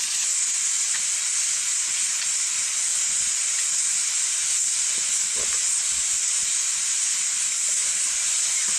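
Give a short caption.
A steady high hiss throughout.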